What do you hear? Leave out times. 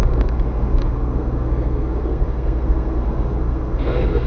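Car driving, heard from inside the cabin: a steady low rumble of engine and road noise.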